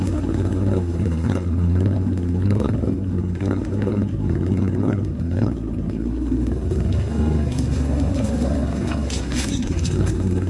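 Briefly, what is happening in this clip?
ATV engine running under way, its pitch rising and falling with the throttle, with scattered clanks and rattles.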